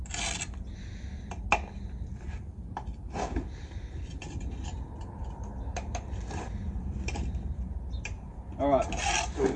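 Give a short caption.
Spirit level being set on and moved over a freshly laid course of bricks. Short rubbing scrapes and a scatter of sharp taps and knocks, some in quick runs of two or three, as the bricks are checked and adjusted.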